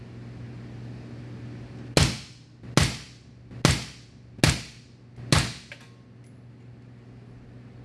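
Five suppressed shots from a 5.56 Daniel Defense Mk18 fitted with an AB 7.62 Raptor 8 suppressor, fired about one a second. Each is a sudden report that dies away in under half a second.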